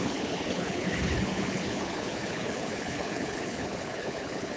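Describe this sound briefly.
KAI long-distance passenger train's stainless-steel coaches rolling slowly past along the platform track, a steady rumble of wheels on rails that slowly gets a little quieter.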